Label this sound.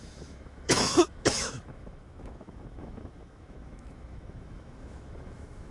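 cough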